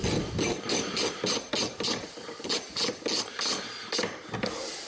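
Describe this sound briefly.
Screwdriver turning a T20 Torx screw out of the plastic door-pull trim in a car door.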